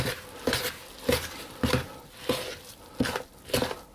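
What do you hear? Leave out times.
Wooden spoon stirring a thick, stiff cake batter of flour, sugar, egg and tea-soaked currants and sultanas in a mixing bowl: irregular knocks and scrapes of the spoon against the bowl.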